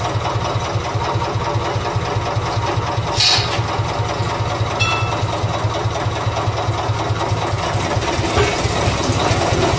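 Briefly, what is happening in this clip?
Narrow-gauge railway locomotive's engine running with a steady low throb.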